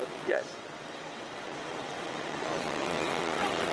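Street traffic noise swelling over a few seconds as a heavy vehicle's engine comes closer, with a steady low hum setting in near the end.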